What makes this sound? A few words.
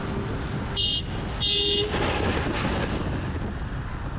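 vehicle horn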